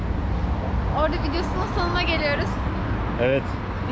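Short bits of a man's and a woman's voices, with a brief louder vocal sound near the end, over a steady low hum of city traffic.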